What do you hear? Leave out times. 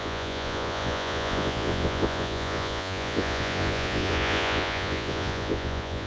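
Ocean surf breaking and washing up the beach, with wind buffeting the microphone.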